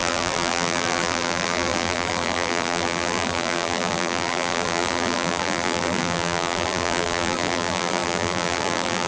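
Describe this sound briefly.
Thin waterfall splashing into a shallow plunge pool: a steady rush of falling water, more hiss than rumble.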